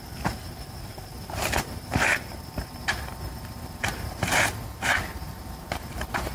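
Bajiquan footwork on asphalt: about ten sharp shoe slaps and short scuffs at irregular intervals as the feet stamp, step and slide.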